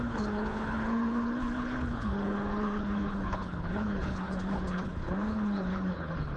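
Citroën Saxo Group A6 rally car's 1.6-litre four-cylinder engine running hard at high revs, heard from inside the cabin over tyre and road noise. The pitch steps down about two seconds in, rises briefly twice later, and dips near the end.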